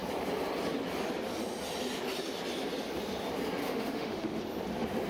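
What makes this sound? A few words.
train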